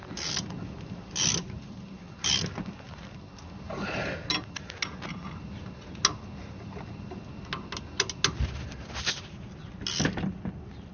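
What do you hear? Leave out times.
Hand ratchet or socket wrench clicking in short, irregular bursts as the ball joint spacer bolts are tightened to torque, with a few louder metallic knocks in between.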